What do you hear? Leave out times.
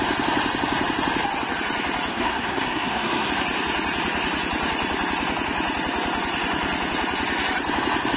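Stationary single-cylinder diesel engine running steadily under load, driving a large circular saw blade that rips teak slabs into planks.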